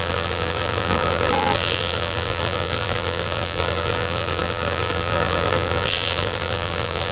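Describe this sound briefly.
Sparmax Max-3 dual-action airbrush hissing as it sprays fine paint lines, over the steady hum of the oil-less Sparmax ARISM AC66HX compressor.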